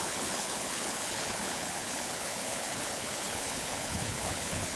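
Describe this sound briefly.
Floodwater rushing down a desert wash, a steady roar of water.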